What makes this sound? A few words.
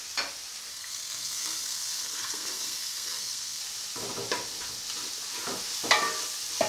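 frying food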